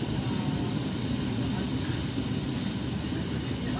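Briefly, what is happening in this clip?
ALn668 diesel railcar running at speed, heard from on board: a steady low engine drone mixed with the rumble of the wheels on the track.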